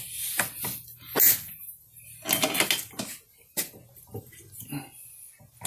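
Scattered clicks and knocks of metal tools and cast-metal transaxle parts being handled as the two halves of a Peerless 2338 transaxle case are fitted back together, with one sharp click about a second in.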